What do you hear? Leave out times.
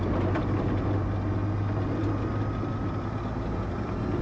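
Neoplan N4426/3 Centroliner double-decker bus heard close up at its gearbox hatch: the Voith DIWA 864.3E automatic gearbox whines over the low drone of the Mercedes-Benz OM 501 LA V6 diesel. The whine's pitch climbs and drops several times as the bus drives.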